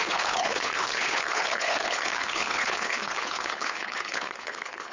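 Theatre audience applauding at the end of a dance performance, with a couple of brief calls or whoops early on. The clapping slowly thins and fades.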